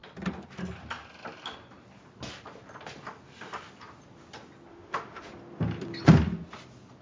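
A door being handled: a run of latch and lock clicks and knocks, with a heavy thump about six seconds in as the door is shut.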